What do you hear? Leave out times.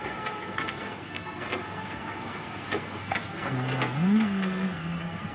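Jungheinrich ETV 216 electric reach truck driving and turning, its drive giving a steady electric whine.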